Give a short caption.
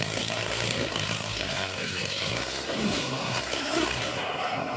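Mahindra Arjun Ultra-1 555 DI tractor's four-cylinder diesel engine running hard under load while pulling a fully loaded trolley of earth. The engine note is loud and steady, shifting in pitch a few times.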